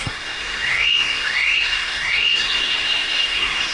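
Birds chirping over a faint outdoor background: three rising chirps about two-thirds of a second apart, then quicker, higher chirps near the end.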